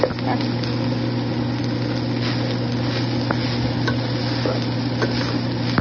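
Ground pork with shredded cabbage and carrots sizzling in a pan as it is stirred, with a few sharp clicks of the utensil against the pan.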